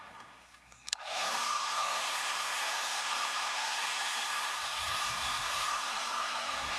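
Handheld hair dryer switched on with a click about half a second in, its motor whine rising quickly to a steady pitch, then running steadily with a loud blowing rush. Low rumbling joins in the second half.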